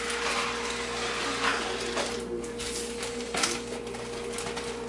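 Plastic zip-top freezer bags crinkling and rustling in short irregular bursts as hands fold and press them flat. Under it runs a steady hum with a constant tone.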